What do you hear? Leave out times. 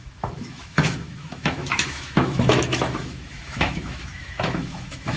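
Footsteps scuffing and knocking on stone in a narrow rock-cut tunnel: a string of irregular knocks and scuffs, with indistinct voices in the background.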